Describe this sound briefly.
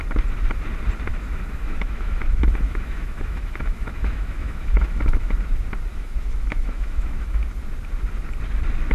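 Wind buffeting a helmet-mounted action camera's microphone as a road bike rolls along at riding speed: a steady low rumble under a hiss, with frequent small clicks and knocks.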